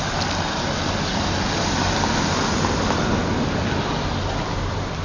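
A passing motor vehicle: a rushing noise that swells about one and a half seconds in and eases near the end, over a steady low hum.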